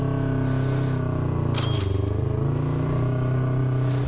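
Triumph Daytona 675's inline-three engine running while riding, its pitch rising at the start and then holding steady, with a brief burst of hiss about two seconds in.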